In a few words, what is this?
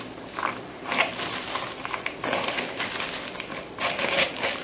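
shredded cabbage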